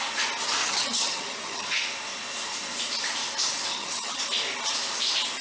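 Shower running: water falling onto a tiled shower floor in a steady hiss, with scattered brief louder splashes.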